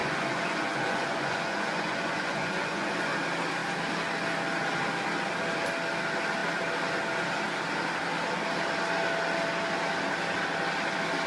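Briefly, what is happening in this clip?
Plastic recycling machinery running steadily: electric motors driving a machine fed with scrap plastic film, a continuous even noise with a faint steady whine.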